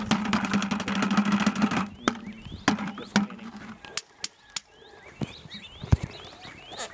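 Soil and gravel rattling in a round metal sieve shaken over a plastic bucket, a fast dense rattle for about two seconds, then scattered knocks and taps as the sieve is handled against the bucket.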